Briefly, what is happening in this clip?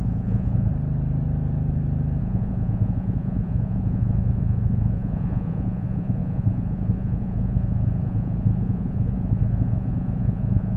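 An engine runs steadily at a constant speed throughout.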